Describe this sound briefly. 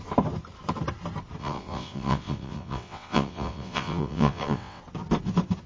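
Irregular knocks, clicks and rustling as a molded plastic under-dash cover is pressed and snapped back into place.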